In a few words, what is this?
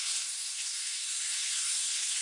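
table saw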